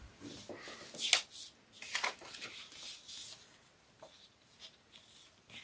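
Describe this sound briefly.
A sheet of paper being folded and creased by hand on a wooden tabletop: faint rustling and sliding in short spells.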